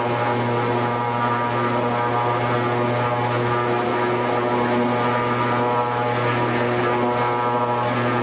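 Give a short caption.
Shorts 360's Pratt & Whitney Canada PT6A-65AR turboprops running steadily, heard from the cockpit, with the propellers held at about 1450 rpm for the flight idle torque check. A strong low propeller hum carries a stack of steady higher tones, unchanging throughout.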